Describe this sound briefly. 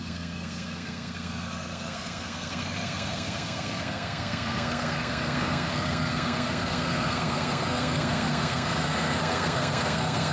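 Mitsubishi Fuso sugarcane truck's diesel engine running steadily as the loaded truck crawls along a muddy field track, growing steadily louder as it approaches.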